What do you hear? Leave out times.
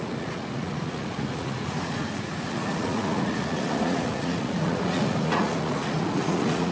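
CSX double-stack intermodal train's container well cars rolling past close by: a steady rumble and rattle of steel wheels on rail, with sharp clacks as the wheels cross the rail joints.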